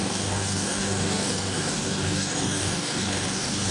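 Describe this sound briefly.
Craftsman riding lawn mower's engine running steadily as it mows through a thick layer of dry fallen leaves, chopping them up.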